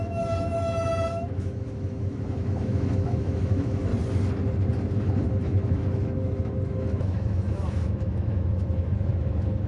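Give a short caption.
Diesel locomotive running at speed, heard from the cab: a loud, steady rumble of engine and wheels on the rails.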